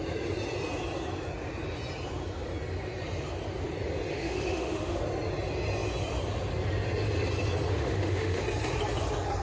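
Freight train's empty double-stack well cars rolling past at speed: a steady rumble and clatter of wheels on rail. It grows louder about seven and a half seconds in as a diesel locomotive comes by, then eases off.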